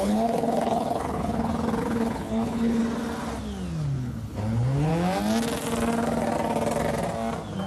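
Small hatchback's engine revved hard and held at a steady high pitch during a burnout. It falls away about four seconds in, climbs straight back, and dips briefly again near the end.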